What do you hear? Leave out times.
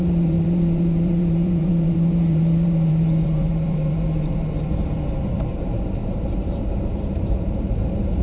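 Boeing 737-900 cabin noise while taxiing: a steady rumble of the CFM56-7B engines at low thrust and the wheels on the taxiway.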